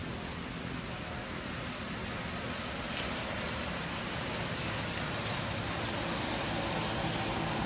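Steady outdoor background noise: an even hiss with a low hum beneath it and a faint, steady high tone.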